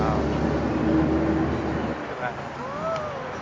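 Low rumble of road traffic that drops away a little over one and a half seconds in, with people's voices over it.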